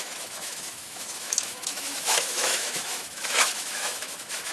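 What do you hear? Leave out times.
Irregular rustling and scraping in uneven bursts: clothing and hands rubbing against stone and snow during a climb up a rough masonry wall.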